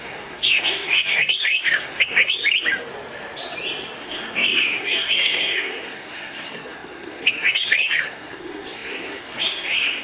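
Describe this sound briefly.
Red-whiskered bulbul singing.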